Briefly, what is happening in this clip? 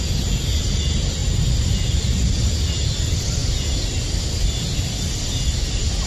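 Steady summer-night insect chorus with crickets among them, a high continuous trilling.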